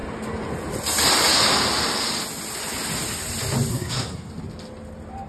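Gravel pouring from a skid steer's bucket into the steel aggregate bin of a volumetric concrete mixer: a rushing hiss starting a little over half a second in and tailing off, with a low thump near the middle, over the loader's engine running.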